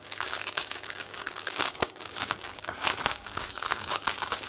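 Crinkling plastic packaging being worked open to get at bags of diamond painting drills, a dense run of irregular crackles and rustles.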